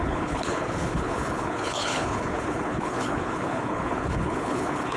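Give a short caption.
A ladle stirring and turning cooked tomato rice in a metal pot, with a few brief scrapes against the pot over a steady low rumble.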